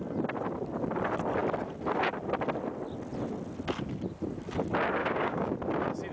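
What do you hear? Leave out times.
Wind from an approaching dust storm buffeting the microphone in irregular gusts.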